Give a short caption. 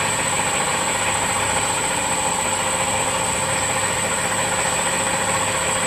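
Boutelje Honey Auger running steadily as it grinds crystallised honey: a constant machine hum with a steady high-pitched whine.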